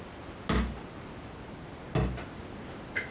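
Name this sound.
tabletop knocks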